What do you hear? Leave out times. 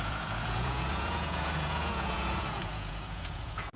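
Kubota M6040SU tractor's diesel engine working under load as its front dozer blade pushes dirt and brush, the engine note rising and falling again and again.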